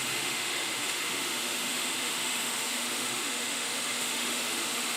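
Steady whir of an Agfa wide-format roll-fed inkjet printer running, with the blowers of its vacuum hold-down table and its fans going.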